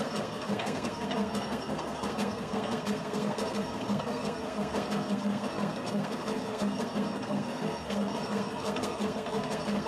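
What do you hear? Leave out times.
Metal lathe running with a thread tap spinning in its chuck, driving and cutting the teeth of a free-turning gear blank to form a worm wheel: a steady mechanical hum with fast, even ticking.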